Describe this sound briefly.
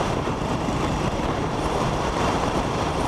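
Royal Enfield single-cylinder motorcycle engine running steadily at cruising speed through its stock BS3 exhaust, with wind rush over the microphone.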